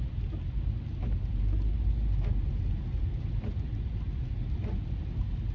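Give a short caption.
Inside a car driving on a wet highway in heavy rain: a steady low rumble of tyres on the wet road, with scattered light taps of raindrops hitting the windshield.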